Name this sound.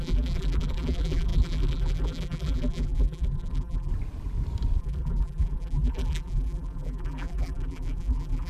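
wind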